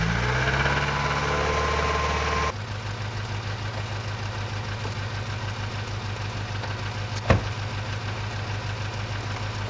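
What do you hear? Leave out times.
1982 Datsun Cherry 150A's engine starting from cold in frost.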